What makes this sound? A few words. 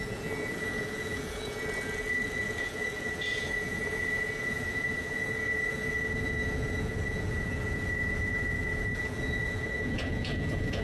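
industrial machinery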